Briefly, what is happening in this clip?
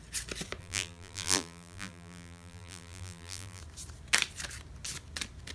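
Tarot cards being handled: drawn from a deck and laid down on a spread. There is a scatter of soft clicks and slaps of card stock.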